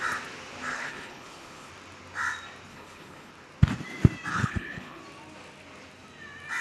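A crow caws several times in short, harsh calls. About halfway through come a few sharp low thumps, and a cat gives a brief falling yowl during the standoff.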